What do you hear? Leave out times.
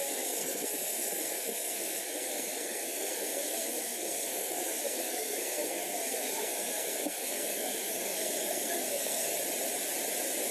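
Steady, loud rushing of water from a burst water main blasting a tall jet into the air after the earthquake broke it.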